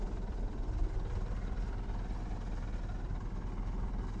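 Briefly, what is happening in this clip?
Zetor 7011 tractor's four-cylinder diesel engine idling steadily, with a few sharp metallic clicks as the trailer's hitch and cable connections are handled.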